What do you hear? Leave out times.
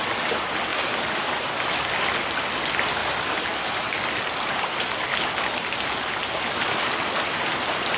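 Steady rain, an even hiss dotted with many small ticks of individual drops, holding at the same level throughout.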